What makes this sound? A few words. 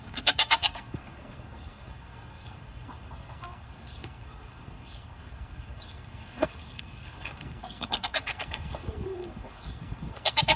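goat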